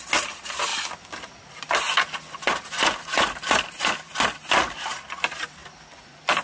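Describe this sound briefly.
A long series of sharp knocks, like blade or tool strikes.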